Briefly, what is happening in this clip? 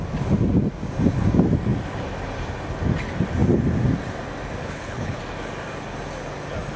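Midland 4F 0-6-0 steam locomotive running slowly tender-first toward the platform.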